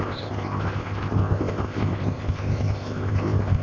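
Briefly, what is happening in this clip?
Strong wind buffeting the microphone over the steady rush of fast-flowing floodwater.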